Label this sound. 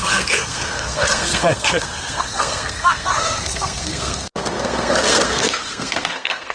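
skateboard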